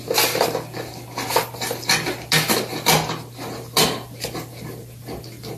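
Hand screwdriver driving screws snug: a series of small, sharp clicks and scrapes at irregular intervals as the screws are turned down, over a steady low hum.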